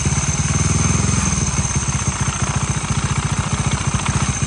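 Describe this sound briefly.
Honda 67-type 49cc single-cylinder four-stroke motorbike engine running on a stand.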